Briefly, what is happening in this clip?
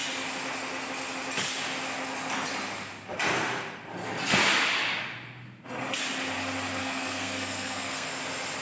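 Chain-link fence making machine running.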